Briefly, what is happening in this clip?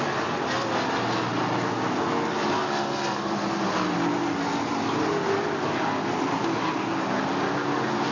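A pack of 360 sprint cars running at racing speed. Their V8 engines overlap in a steady, loud, continuous drone that waves up and down in pitch as the cars throttle through the turns.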